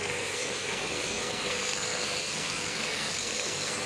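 Machine sheep shears on an overhead drive running steadily as the handpiece cuts through a sheep's fleece, a continuous mechanical buzz.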